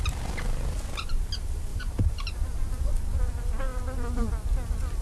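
Bush ambience: short, sharp bird chirps in the first half and an insect buzzing past with a wavering pitch about halfway through, over a low steady rumble.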